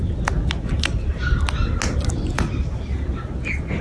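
Scattered small, sharp clicks and taps from a mechanical wristwatch being handled. The loudest comes about two seconds in, with another soon after and one near the end.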